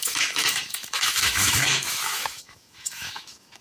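Fresh-cut semolina pasta strips being rubbed and tossed by hand on a floured wooden pastry board, a dry scraping rustle ('fric fric') that goes on through the first two and a half seconds, then stops.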